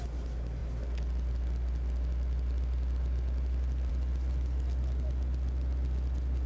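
A rally car's engine idling steadily while the car waits at a stage start, heard from inside the cabin as a loud, even low hum.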